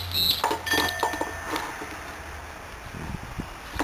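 Metal parts of an opened hermetic fridge compressor clinking and knocking as they are handled, with a short ringing tone about a second in. Quieter from about two seconds on.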